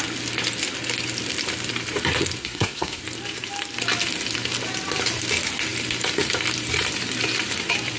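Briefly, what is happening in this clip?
Pork chunks sizzling in hot oil as they brown in a pot.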